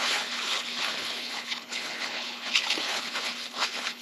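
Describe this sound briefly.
Paper towel rustling and crinkling as brass combination-lock wheels from a Diebold safe lock are wiped clean, with small sharp clicks of metal parts throughout.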